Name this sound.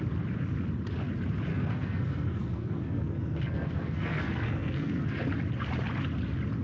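water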